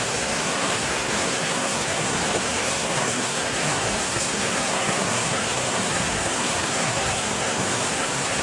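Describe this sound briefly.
Water pouring over an ice-coated waterworks overflow weir and churning into the basin below: a steady, loud rushing.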